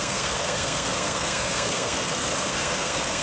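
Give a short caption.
Water pouring over a small waterfall into a pond: a steady rushing noise.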